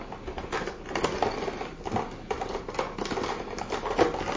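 Cardboard Funko Pop! box being worked out of its clear plastic protective case by hand: faint, irregular crinkles, rubs and small clicks of plastic against cardboard, growing busier toward the end.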